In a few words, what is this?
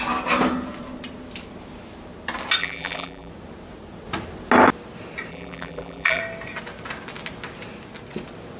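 kitchen tongs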